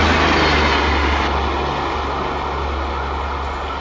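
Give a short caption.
Humsafar Express passenger coaches running past at speed: wheels rumbling.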